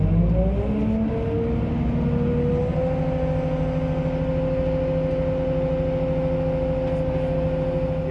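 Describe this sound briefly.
A Kato mobile crane's diesel engine running under load while it lifts a bundle of shuttering timber.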